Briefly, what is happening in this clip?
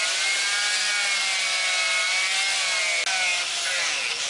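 Handheld angle grinder with a sanding disc on a backing pad, running against a steel knife blade.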